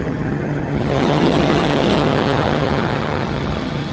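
A soft, rushing noise that swells about a second in and eases off toward the end.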